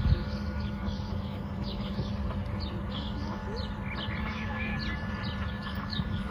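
Small birds chirping in the background, short falling notes repeated about two to three times a second, over a steady low hum.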